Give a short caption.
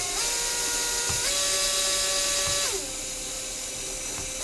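LEGO Power Functions medium motor running under BuWizz control with a steady gear whine.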